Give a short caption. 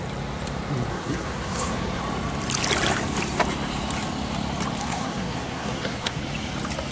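A wet cast net being hauled out of the water over the side of a wooden boat: faint splashing and trickling.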